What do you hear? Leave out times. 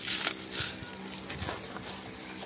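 Hands squeezing and handling onion leeks and loose garlic and shallots inside a pig's belly cavity.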